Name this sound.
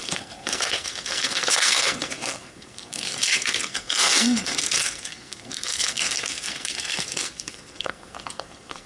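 rustling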